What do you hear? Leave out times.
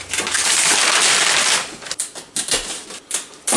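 Plastic shrink wrap and packing straps being cut with a knife and pulled off a cardboard box.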